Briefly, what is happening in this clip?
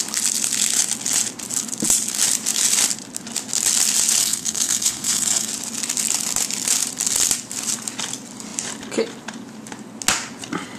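Plastic shrink-wrap being peeled and torn off a new DVD case, crinkling and crackling in uneven spells, with scattered sharp clicks from the plastic case being handled.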